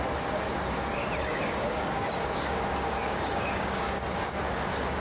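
A few short bird chirps over a steady low background rumble and hum.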